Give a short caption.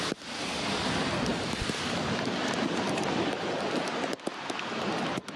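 Rain falling steadily, with many sharp clicks of drops striking close to the microphone.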